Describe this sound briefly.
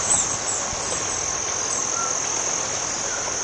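Rainforest morning ambience: a steady high insect drone.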